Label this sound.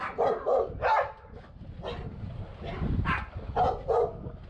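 dog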